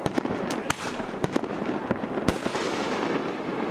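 Consumer fireworks going off: a string of sharp bangs and pops, the loudest about two and a half seconds in.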